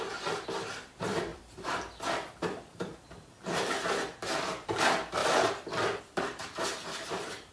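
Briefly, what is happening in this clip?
A yellow plastic paint scraper dragged over a textured painted board, spreading paint in quick rasping strokes. The strokes come in spells.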